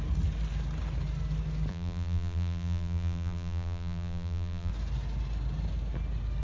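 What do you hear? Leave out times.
Insulation blowing machine running with a steady low drone as it feeds loose-fill fiberglass through the hose into a netted wall cavity.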